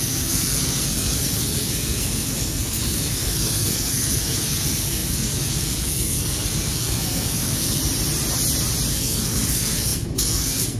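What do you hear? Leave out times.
Tuba TH101AG gravity-feed spray gun hissing steadily with compressed air as it sprays clear coat onto a car bumper.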